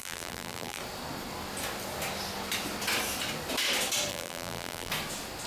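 Classroom room noise with a few short knocks and rustles from desks and paper, the loudest about three and a half seconds in.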